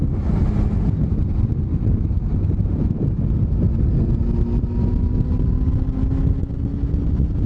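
Wind buffeting the microphone of a sport motorcycle at highway speed, a steady low roar with the engine running underneath. About halfway in, a faint engine tone slowly rises in pitch.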